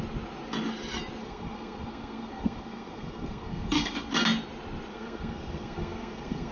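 Aluminium pot lid and cookware clanking: two sharp metal clanks about half a second apart a little past halfway, after a fainter rattle of metal about half a second in.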